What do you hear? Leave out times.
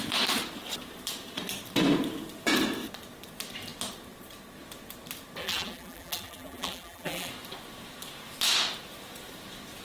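Kitchen handling sounds: scattered, irregular knocks, clicks and crunches.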